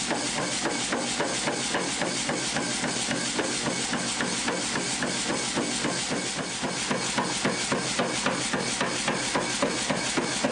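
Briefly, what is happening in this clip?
Power hammer striking a red-hot mild steel bar in a V-shaped die with rapid, evenly repeated blows.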